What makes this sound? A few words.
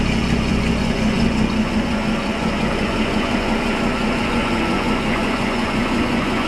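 car engine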